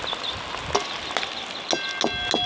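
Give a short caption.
Perforated metal skimmer clinking against the rim of a metal pot and a plate while lifting syrup-soaked fried sweets out.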